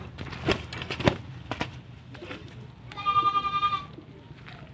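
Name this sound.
animal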